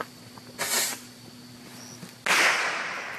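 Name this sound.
firework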